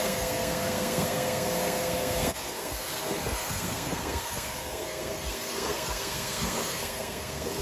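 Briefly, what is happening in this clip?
Pressure washer running steadily while its wand sprays water at a truck's body: a constant hiss of spray over the machine's steady hum.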